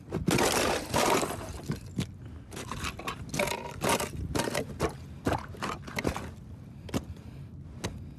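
Footsteps crunching and cracking over snow-crusted, jumbled lake ice in an irregular string of sharp steps. The steps are loudest about a second in and thin out near the end.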